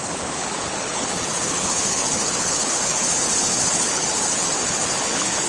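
Steady high-pitched chorus of insects, a fast even pulsing trill, swelling a little louder in the middle.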